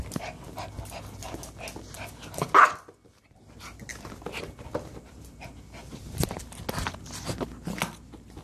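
A toy poodle and a Yorkshire terrier excitedly greeting, panting with short barks and yelps, among many quick scuffles and clicks; the loudest call comes about two and a half seconds in, followed by a moment of quiet.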